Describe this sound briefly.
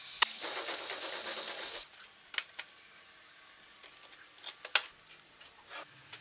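Short bursts of power-tool noise that start and stop abruptly, with clicks and handling knocks between them.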